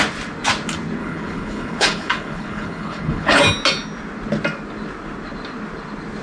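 Scattered clicks and knocks of tools and metal parts being handled on a welding bench, with a longer, louder clatter about three seconds in.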